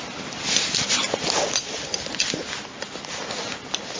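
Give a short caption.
A leather bridle cheek piece and its small metal hook-stud fastening being handled and worked loose through the keepers.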